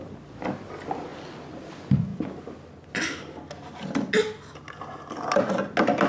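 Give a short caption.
Large plastic toy building bricks clacking and knocking together in scattered bursts as a baby handles them, with a few short baby vocal sounds.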